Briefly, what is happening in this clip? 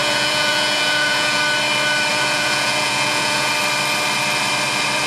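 CNC wood lathe's horizontal router spindle running with a steady whine as it cuts spiral grooves into a turning wooden baluster.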